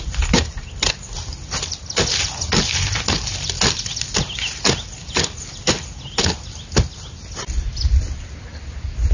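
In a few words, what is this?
chopping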